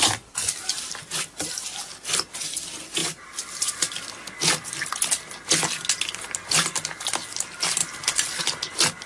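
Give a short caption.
Slime being pressed and poked by hand: dense, loud crackling and clicking of foam beads and air pockets.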